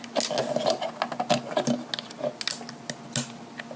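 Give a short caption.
Small plastic LEGO Batmobile model handled and moved on a wooden tabletop: irregular scratching and light clicks of plastic pieces against the wood and fingers, in scattered bursts.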